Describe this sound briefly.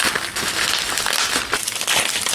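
Hands unboxing a small taped kraft cardboard box: irregular tearing, rustling and crackling of tape, cardboard flaps and packing.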